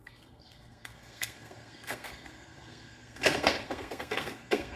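Metal clicks and clinks of hands and a tool working a motorcycle's rear axle and chain adjuster: a few separate taps, then a quicker cluster of knocks about three and a half seconds in.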